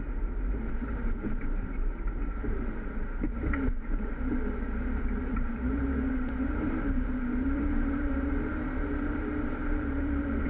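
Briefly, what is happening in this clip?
Jeep Wrangler engine running at low speed off-road, its pitch rising and falling slightly with the throttle over a steady low rumble, with a few short clicks or knocks along the way.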